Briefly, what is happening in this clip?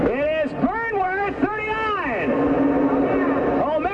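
A field of motocross bikes racing together, many engines overlapping.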